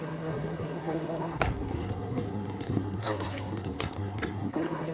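A small plastic-foil snack sachet being handled, crinkling, with a few sharp crackles in the middle, over a steady low hum.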